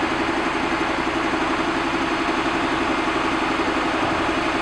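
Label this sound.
crane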